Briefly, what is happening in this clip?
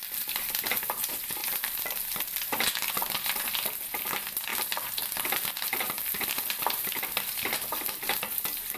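Sliced shallots, green and dried red chillies, curry leaves and mustard seeds sizzling and crackling in hot coconut oil in a non-stick pan, stirred continuously with a wooden spatula. This is a South Indian tempering being fried until the shallots brown.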